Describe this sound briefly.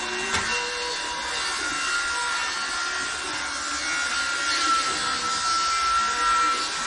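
Electric saw running with a steady rasping whine.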